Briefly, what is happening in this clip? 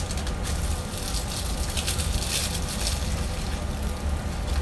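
Paper wrapping crinkling and rustling irregularly in the hands as a small item is unwrapped, over a steady low hum.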